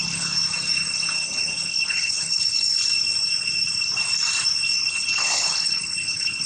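Steady high-pitched insect drone, two shrill tones held level throughout, with a couple of brief louder rustling sounds about four and a half and five and a half seconds in.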